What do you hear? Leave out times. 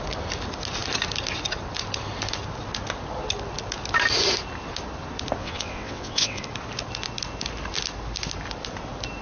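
Dry grass tinder and pine kindling crackling and snapping in a metal fire pit as they catch and smoulder, with irregular sharp pops and a few longer rustling bursts.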